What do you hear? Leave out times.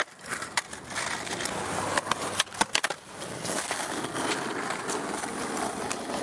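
Skateboard wheels rolling over rough asphalt, broken again and again by sharp wooden clacks of the board popping and landing during tricks.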